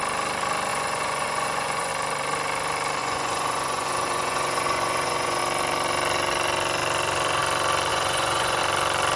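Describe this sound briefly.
Jensen 25GR toy steam engine running, first with a soft rhythmic chuffing of its piston.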